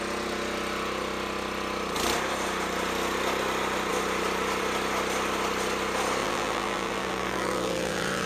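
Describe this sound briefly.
Honda GX120 engine on a California Trimmer reel mower running steadily after a warm start, with the reel driven through the newly adjusted belt and clutch and spinning on its bedknife without cutting grass, metal on metal.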